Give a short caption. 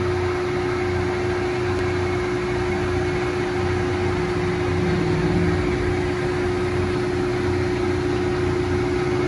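Steady electric machinery hum: one constant mid-pitched whine over a low drone, unchanging throughout.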